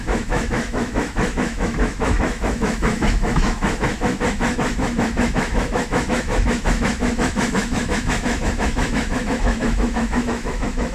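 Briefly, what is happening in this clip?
Double Fairlie narrow-gauge steam locomotive David Lloyd George working hard as the train gathers speed.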